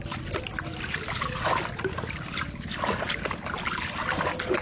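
Water being bailed out of the bottom of a small wooden boat with a plastic scoop: repeated scooping and splashing, with water dribbling and trickling back down.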